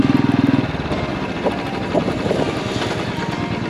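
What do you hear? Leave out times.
Motorcycle engine running with a rapid, even pulsing beat.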